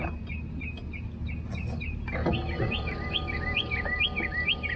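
A songbird chirping over and over, about two to three calls a second. About two seconds in, the electric motor of a Bruno Curb Side scooter lift starts a steady hum as the lift's boom swings out of the van.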